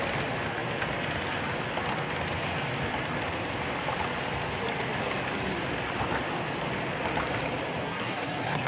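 HO scale double-stack well cars rolling past on model track: a steady rushing rumble with faint light clicks of the wheels every so often.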